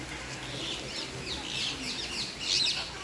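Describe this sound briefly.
Birds chirping.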